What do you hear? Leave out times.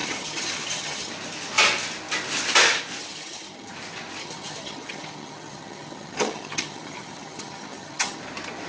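Plastic hemodialysis bloodline tubing being handled and fitted into the front of a dialysis machine: rustling with a string of sharp clicks as parts are pressed into place.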